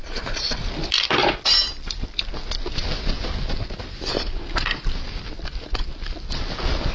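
Close-miked eating of braised beef bone marrow: a metal utensil clinks against the bones and plate, followed by wet chewing and mouth sounds. There is a loud, noisy stretch about one and a half seconds in, among many short clicks.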